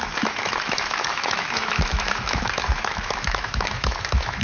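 Audience applauding, many hands clapping together; it breaks out suddenly and keeps up steadily.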